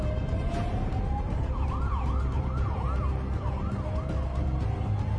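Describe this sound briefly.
Fire truck sirens.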